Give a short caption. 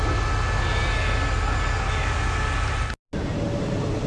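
Steady low rumble of a diesel train, heard at an open carriage window.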